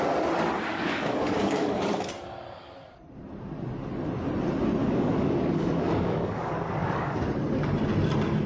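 Three Hot Wheels diecast monster trucks rolling fast down a plastic drag-strip track: a steady rolling rumble, dipping briefly about two and a half seconds in, with a few light clacks near the end.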